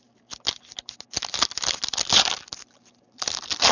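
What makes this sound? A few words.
foil wrapper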